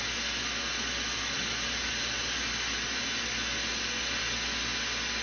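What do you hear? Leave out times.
Power-driven tool spindle of a Star SR-32J CNC Swiss lathe running at a steady 2,000 rpm: an even mechanical hiss with a faint steady high tone.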